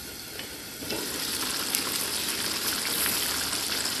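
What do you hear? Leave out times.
Pot of chicken-feet adobo simmering.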